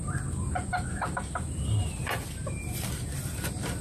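Serama chicken clucking several short times in quick succession, with a few sharp clicks from the trimming scissors.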